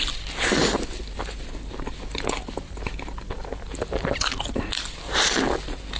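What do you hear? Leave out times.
Close-miked eating: bites into a crispy fried, cream-filled pastry, with crunching of the crust and chewing in an irregular run of crackles and a few louder crunches.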